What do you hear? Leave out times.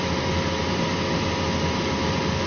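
Gas furnace running with its burners lit: a steady rush of burner and fan noise with a faint steady hum, on one of its intermittent attempts to stay lit.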